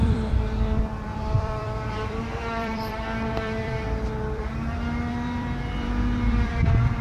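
A steady engine drone, its pitch wavering slightly, with a few low thumps near the start and end.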